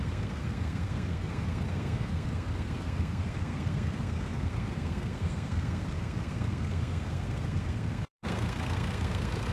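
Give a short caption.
Vintage tractor engine running steadily as it pulls a plough.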